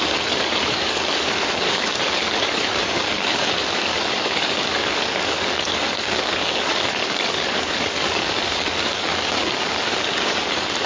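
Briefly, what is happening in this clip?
Steady rain falling on a wet road and foliage, an even hiss.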